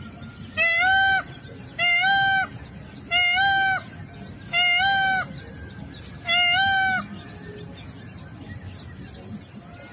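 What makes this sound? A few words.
peacock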